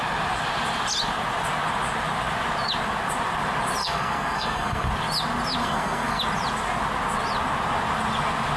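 Eurasian tree sparrows chirping: short, scattered chirps, each dropping quickly in pitch, over a steady background rush.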